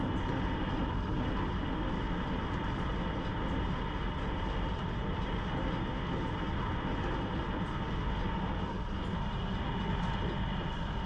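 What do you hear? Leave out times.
Belt-driven lathe running steadily while a tool turns the outside of a thin-walled bushing, peeling off curly chips.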